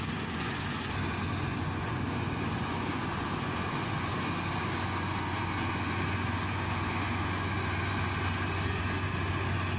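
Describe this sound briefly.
New Holland combine harvester running steadily as it cuts wheat: diesel engine and threshing machinery humming, getting a little louder as it comes closer.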